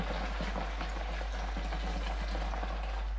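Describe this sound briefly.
Hot wort pouring from a stainless steel stockpot into a plastic fermenter bucket of water.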